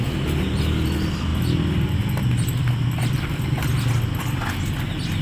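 Hooves of a horse cantering on soft dirt, a run of dull thuds, over a low steady hum.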